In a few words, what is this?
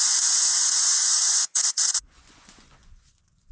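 shotgun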